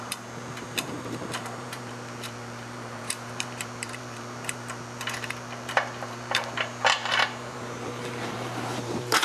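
Light metallic clinks and taps of a bolt and hand tools as the last bolt is worked out of the truck's drivetrain by hand. The clinks come scattered at first, then in two quicker flurries in the second half. A steady low hum runs underneath.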